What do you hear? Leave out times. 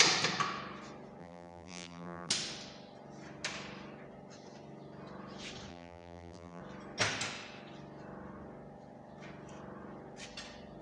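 Hand tools working on a car's underside.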